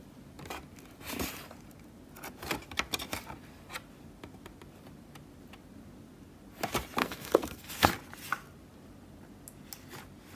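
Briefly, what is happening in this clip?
Cardboard box being handled and its flap opened.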